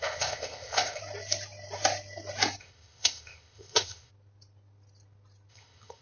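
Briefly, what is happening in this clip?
Kitchen knife slicing a carrot into rounds on a plastic cutting board.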